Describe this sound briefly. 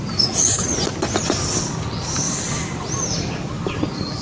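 Small birds chirping in short high calls.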